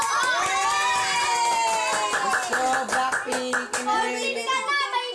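Hand clapping with excited voices calling out over it; from about two seconds in the clapping settles into a quick even beat, about five claps a second, then thins out near the end.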